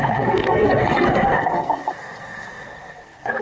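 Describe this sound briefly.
Scuba regulator exhaust bubbles from a diver's exhaled breaths underwater.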